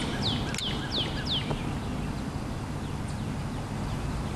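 A songbird singing a quick run of short whistled notes, each sliding downward, about three a second, stopping a little after one and a half seconds in. A single sharp click sounds about a second in, over a steady low rumble.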